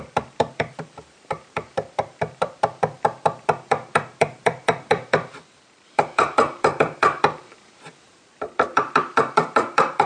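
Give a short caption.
A steel chisel being tapped with a mallet to chop out a recess in an oak tabletop for a wood patch.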